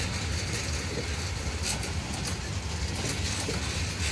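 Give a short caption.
Green-and-red passenger coaches of a train rolling slowly past on the rails: a steady low rumble of wheels on track with scattered faint clicks.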